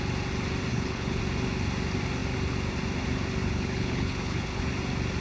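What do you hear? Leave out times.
Wakesurf boat's inboard engine running steadily at cruising speed, with the churning wake rushing behind the hull; a constant hum and an even wash of water noise.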